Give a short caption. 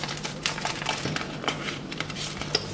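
MRE foil-lined paper drink-mix packet being crinkled and torn open by hand: a dense, uneven run of crackles and crinkles.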